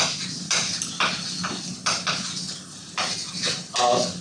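Chalk writing on a blackboard: a string of sharp, uneven taps and short scrapes as letters are written, about two or three a second, with a louder stroke about four seconds in.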